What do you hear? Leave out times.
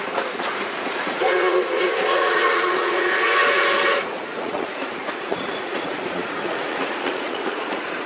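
Ex-South Australian Railways broad-gauge steam train, double-headed behind 621, passing close by, its carriage wheels rumbling and clattering on the rails.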